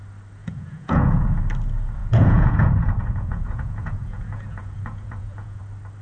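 Heavy thuds against the metal-mesh fence of a five-a-side pitch close to the microphone, most likely a football striking it: a small knock, then two big thuds about a second apart, the second the loudest. The fence rattles after each and fades away over a few seconds.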